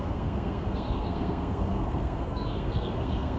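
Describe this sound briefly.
Distant steam locomotive working its train, a steady low rumble.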